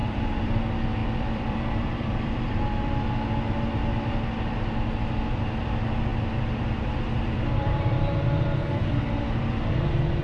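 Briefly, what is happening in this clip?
John Deere 6215R tractor's six-cylinder diesel engine running steadily under load, with the even drone of the machinery it is working.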